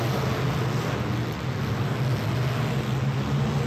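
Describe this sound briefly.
Engines of several compact demolition-derby cars running loud and revving, their pitch rising and falling again and again.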